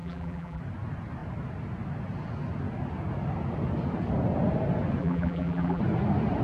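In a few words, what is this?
background noise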